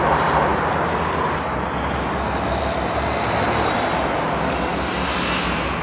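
City street traffic noise: a steady rumble and hiss of passing vehicles.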